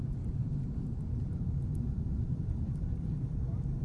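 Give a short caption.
Steady low rumble inside the cabin of an Airbus A330 airliner on approach, the noise of its engines and the air rushing past the fuselage, heard from a window seat beside the wing.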